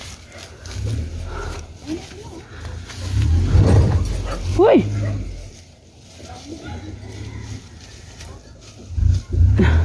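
A dog gives one sharp, high yelping bark about four and a half seconds in, over a low uneven rumble.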